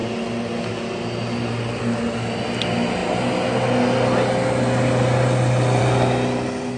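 Corded electric rotary lawnmower running and cutting grass: a steady motor hum that grows a little louder past the middle and fades out near the end.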